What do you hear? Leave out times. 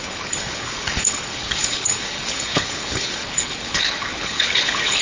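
Cat licking its fur while grooming: soft, irregular wet clicks and smacks of the tongue.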